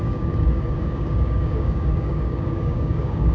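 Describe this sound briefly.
Airbus A319's CFM56 jet engines running at idle thrust while the airliner taxis, heard inside the cabin: a steady deep rumble with a constant hum and a few steady whining tones.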